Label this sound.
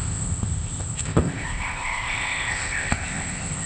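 rooster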